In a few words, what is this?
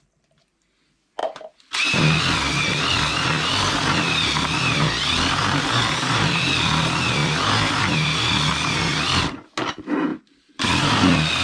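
drill mixer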